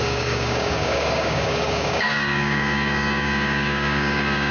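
Tormach PCNC 1100 CNC mill running with a Shear Hog cutter at an aluminum part: a steady hum made of many tones. The hum shifts suddenly to a different set of tones a little over two seconds in.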